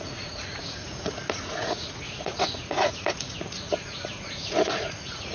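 Knife chopping fresh ginger on a wooden cutting board: a string of sharp, uneven knocks, several close together about 2.5 seconds in and again near the end.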